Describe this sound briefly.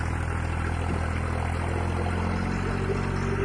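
Powertrac ALT 4000 tractor's diesel engine running steadily as it hauls a stone-loaded trolley up close and past.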